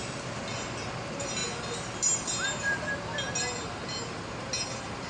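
Steady low rumble of heavy machinery running, broken by several short, high-pitched metallic squeals and a brief whistle-like tone a little before the middle.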